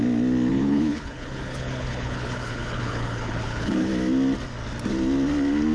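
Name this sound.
dirt bike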